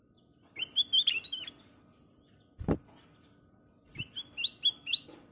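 Caged black-crested bulbul (kutilang emas) singing two short phrases of bright, quick whistled notes about three seconds apart. A sharp thump sounds between the phrases, and a softer one comes at the start of the second phrase.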